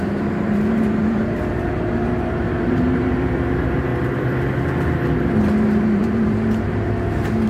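Scania K230UB city bus heard from inside the cabin while driving: its five-cylinder diesel engine and ZF automatic gearbox hum and whine steadily. The pitch steps up and down several times as the bus changes speed and gear.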